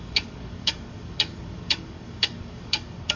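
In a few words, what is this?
clock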